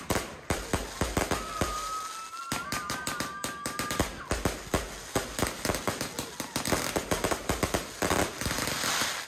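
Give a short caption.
Fireworks going off.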